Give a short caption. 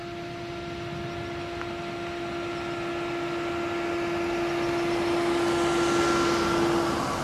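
A stretch limousine driving slowly toward and past.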